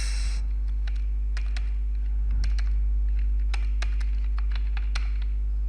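Computer keyboard keystrokes as code is typed, coming as irregular single clicks and short runs. Under them runs a steady low electrical hum.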